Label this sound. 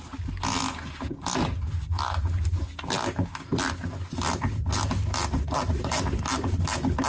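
ratchet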